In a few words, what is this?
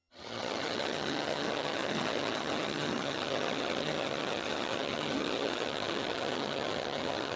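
ambient noise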